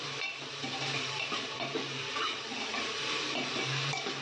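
Tomatoes, salt and spices sizzling in hot oil in an open aluminium pressure cooker while a steel ladle stirs them, with irregular clicks and scrapes of the ladle against the pot.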